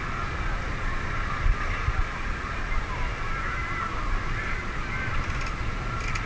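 Wind rumbling on a bicycle-mounted camera's microphone while riding, with a steady, wavering high squeaking mixed in.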